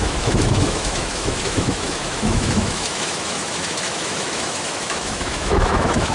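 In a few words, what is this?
thunderstorm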